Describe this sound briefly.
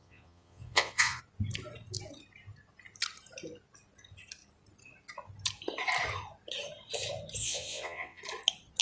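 Close-up eating sounds: wet slurping of instant noodles in broth and chewing, with several sharp clicks spread through.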